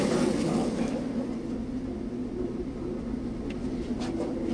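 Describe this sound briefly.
Restaurant kitchen line: food sizzling on hot pans and the grill, with scattered clinks and clatter of utensils and pans over a steady low hum.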